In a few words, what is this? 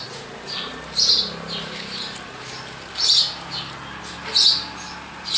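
sparrow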